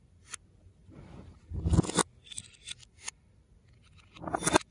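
LEGO bricks and plates being handled and pressed together by hand: a few sharp plastic clicks, with two longer stretches of plastic-on-plastic rubbing and clicking, about one and a half seconds in and near the end.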